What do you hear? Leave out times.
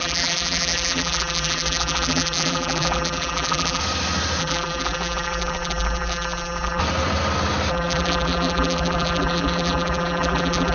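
Circular saw bench driven by a stationary diesel engine, the engine running steadily while the blade rips a log lengthwise.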